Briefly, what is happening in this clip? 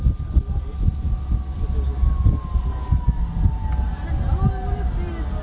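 Cabin noise inside a moving vintage Volkswagen split-window bus: a steady low road rumble with frequent body rattles.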